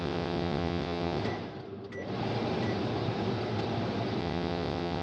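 A small motor running steadily with a low hum, cutting out briefly about one and a half seconds in and starting again.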